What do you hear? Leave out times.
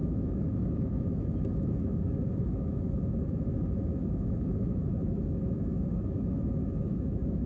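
An Airbus A320-232's IAE V2500 jet engines, heard from inside the cabin, spool up to takeoff thrust.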